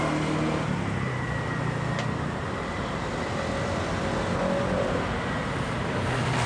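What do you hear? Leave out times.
City street traffic: cars and other vehicles passing on the road.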